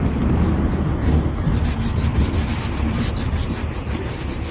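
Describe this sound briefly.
Scraping and rubbing as old, melted rubber weatherstrip residue is cleaned off a car window channel.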